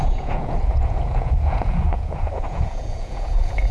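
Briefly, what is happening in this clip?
Muffled water noise as heard by a camera underwater during a scuba dive: a steady low rumble with irregular gurgling and bubbling surges.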